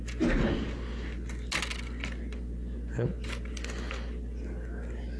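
DVD discs being handled in a clear plastic multi-disc case: a short rustle, then one sharp plastic click about one and a half seconds in, and a few faint ticks later.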